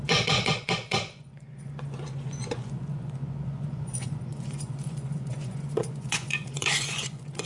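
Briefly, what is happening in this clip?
Light clinks and scrapes against a metal serving bowl as cooked rice and lentils are mixed in it by hand and with a spoon, coming in scattered bursts over a steady low hum.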